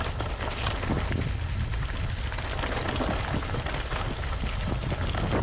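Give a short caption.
Wind buffeting the microphone over mountain bike tyres crunching and rattling across loose stony gravel.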